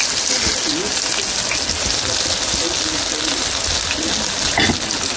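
Flour-dusted shark pieces frying in hot oil, a steady sizzle with fine crackling. A single sharp tap sounds about five seconds in.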